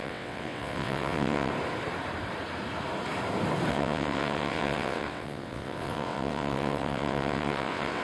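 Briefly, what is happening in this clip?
Small sea waves breaking and washing up over a sandy shore.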